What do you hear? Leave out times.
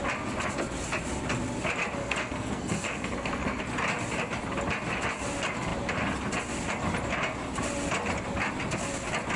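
Hydraulic excavator running under load while its bucket chops and crushes an old oil palm trunk into chips: a dense, irregular stream of wood cracking and crunching over the steady engine.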